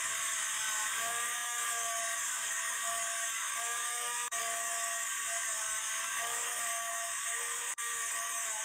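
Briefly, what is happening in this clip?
Small electric angle grinder clamped in a vise, running with a buffing wheel: a loud, steady high-pitched whine. Its pitch dips briefly several times as a small metal part is pressed against the wheel and loads the motor.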